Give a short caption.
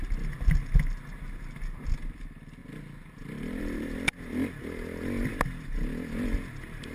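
Enduro motorcycle engine revving up and easing off over and over as the bike is ridden along a rough, snowy trail, heard from a helmet-mounted camera. Occasional sharp knocks and rattles come from the bike over bumps.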